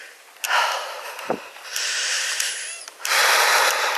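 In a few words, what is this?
breathing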